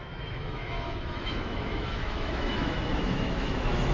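A steady low rumbling drone that slowly grows louder.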